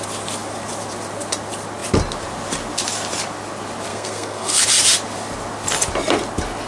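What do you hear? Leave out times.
Hands-on kitchen prep sounds: scattered light knocks and taps of tools and hands on a work surface, with a few short rustles, over a low steady hum.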